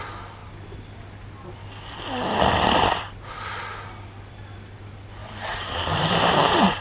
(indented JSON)
{
  "title": "Ulupınar Mahallesi, Çıralı Yolu, Kemer/Antalya, Turkey - Snoring",
  "date": "2017-07-30 01:11:00",
  "description": "Aylak Yaşam Camp, nighttime snoring sound",
  "latitude": "36.41",
  "longitude": "30.47",
  "altitude": "10",
  "timezone": "Europe/Istanbul"
}